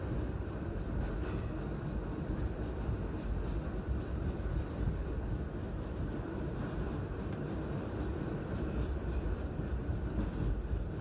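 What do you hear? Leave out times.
R68A subway car running through a tunnel, heard from inside at the rear: a steady, loud rumble of wheels on rail.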